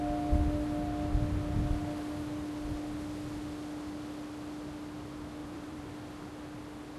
Taken in front of the church on Ilovik, a small Croatian island. It was a windy night, so you can hear wind noise, despite a dead cat.